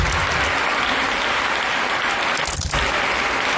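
A concert hall audience applauding steadily, heard from a choir concert recording being played back at a turned-down level.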